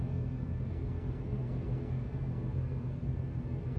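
ATR72-600's Pratt & Whitney Canada PW127-series turboprop engine running steadily on the ground at low power, its propeller turning slowly, heard from inside the cabin: a loud even drone with a thin high whine over it.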